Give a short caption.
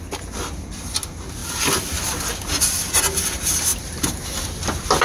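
Handling noise from a hand-held camera being moved.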